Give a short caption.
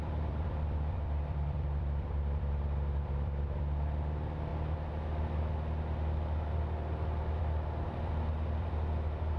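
Single-engine light airplane's piston engine and propeller droning steadily, heard inside the cockpit.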